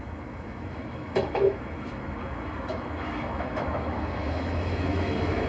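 Spoon knocking against a saucepan while scooping hot cooked beetroot and carrot: two knocks about a second in, then a few lighter taps. Just before the end, a loud hiss with a high steady whine starts.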